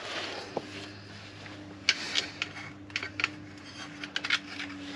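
Small clicks and clinks of a stopped cordless angle grinder being handled and its grinding disc checked, a disc that was not fitted properly; the clicks come in a loose scatter from about two seconds in, over a faint steady hum.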